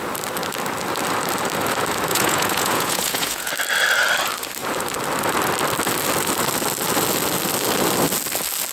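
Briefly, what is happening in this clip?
Long, breathy blows on glowing embers and birch bark tinder.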